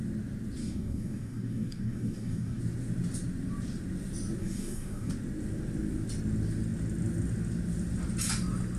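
Electric regional train running along the track, heard from inside the passenger carriage as a steady low rumble with a faint hum.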